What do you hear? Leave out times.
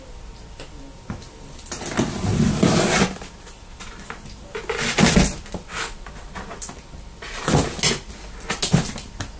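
Unpacking a cardboard shipping box: plastic strapping bands pulled off and slapping against the box, with many scattered sharp clicks, rustles and scrapes of cardboard being handled.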